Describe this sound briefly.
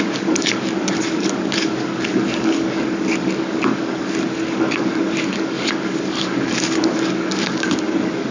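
A spoon scraping and clicking against a bowl as fruit, granola and protein powder are stirred, many small irregular knocks over a steady low hum.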